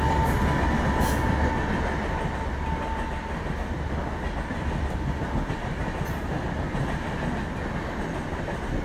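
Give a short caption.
Coaches of an electric-hauled Indian express train rolling past at speed, wheels clattering over rail joints with a steady rumble.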